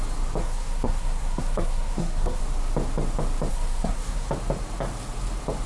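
Marker pen writing on a whiteboard: an uneven run of light, sharp taps, about three a second, as the tip strikes the board with each stroke.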